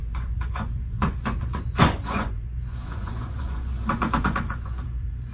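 Cordless drill backing out the bolts at the top of an RV awning arm: a series of clicks and rattles, with a sharp knock about one and a half seconds in and a run of rapid clicking over a thin steady whine near the middle. A steady low rumble lies underneath.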